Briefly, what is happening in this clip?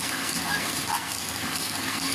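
Metal tongs clinking and scraping against a frying pan as spaghetti carbonara is stirred and tossed, with a few sharper clinks, over a steady kitchen hum.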